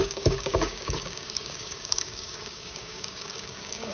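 Breaded cabbage cutlet shallow-frying in oil in an electric skillet: a steady crackle of many small pops, with a few dull knocks in the first second.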